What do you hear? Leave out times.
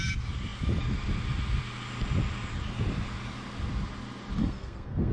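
Flexible-shaft rotary tool with a small burr whining at high speed as it cuts jig marks into a bone knife handle.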